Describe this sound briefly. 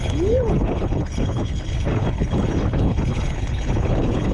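Gravel bike rattling and clattering over a bumpy, narrow grass-lined singletrack, with steady wind rush on the microphone.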